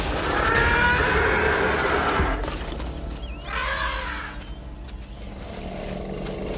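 An African elephant trumpets loudly for about two and a half seconds, then gives a second, shorter trumpet about three and a half seconds in.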